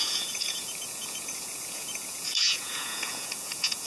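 A small plastic scale model handled on a wooden floor: one sharp click about two and a half seconds in, then a couple of faint ticks near the end.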